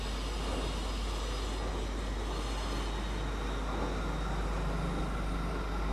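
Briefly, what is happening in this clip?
English Electric Class 55 Deltic diesel locomotive running past at speed with its train, its twin Napier Deltic engines making a heavy, steady noise.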